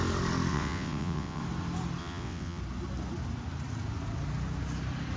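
A motor vehicle's engine running close by, with road traffic noise. It starts abruptly a moment in and then holds steady.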